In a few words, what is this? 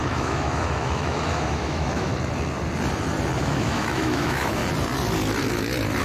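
motorcycle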